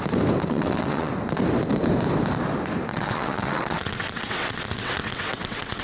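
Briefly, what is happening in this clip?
Fireworks and firecrackers going off nonstop all around, a dense crackle of rapid bangs over a low rumble.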